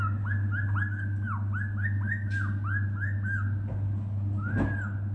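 Pet parrot whistling a quick run of short rising-and-falling notes, about four a second, for nearly four seconds, then one longer whistle near the end. A steady low hum runs underneath.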